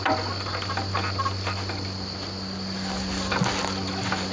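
Sharp plastic clicks and taps as a chicken-waterer cup and its washer are handled and fitted against a plastic 5-gallon bucket, the loudest just under a second in and again near the end. Under them runs a steady high insect trill and a low hum.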